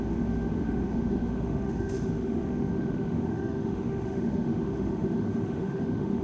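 Steady electrical-sounding room hum with a few faint clicks and rustles from hands handling suture tape and a plastic anchor inserter.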